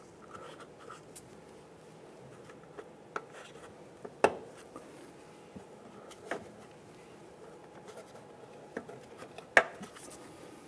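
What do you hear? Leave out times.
Plastic push-pin retainer clips being pressed into a plastic splash-shield cover, each seating with a sharp snap.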